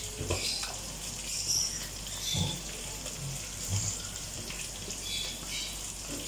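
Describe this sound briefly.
Tamarind fish curry bubbling at a boil in a clay pot, a steady fizz with many small pops, as pieces of sea catfish are dropped in, with a few soft knocks.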